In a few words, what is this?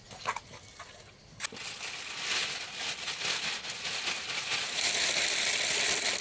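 pouring water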